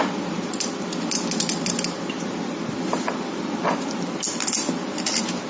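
Light clicks and small clatters of hard objects being handled on a desk, some single and some in quick little clusters, the loudest about three and a half to four and a half seconds in.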